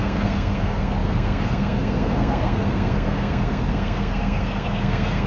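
A steady low engine-like hum and rumble, unchanging in pitch and level.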